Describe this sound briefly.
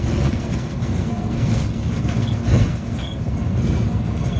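Heard from inside the cab, a GE diesel-electric locomotive running at speed: a steady, loud drone of engine and wheels on rail, with a faint steady whine and occasional clacks from the track.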